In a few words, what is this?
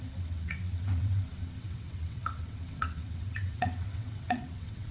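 water drip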